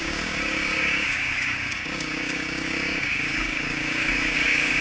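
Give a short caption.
Dirt bike engine running on and off the throttle, its note rising and falling and breaking with each gear change or let-off.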